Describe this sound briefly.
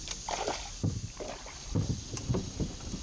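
A hooked fish splashing and thrashing at the water's surface beside a small boat as it is brought in and scooped into a landing net.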